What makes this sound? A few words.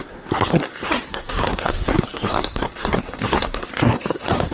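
footsteps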